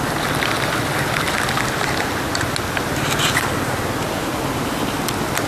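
Sharp clicks and small ticks from a baitcasting rod and reel being handled, over a steady outdoor hiss. There are two clear clicks, the louder one near the end.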